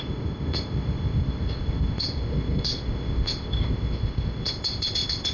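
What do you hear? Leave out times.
Drag of a Shimano 15 Stradic C4000HGM spinning reel giving line under a steady pull. A few single clicks come first.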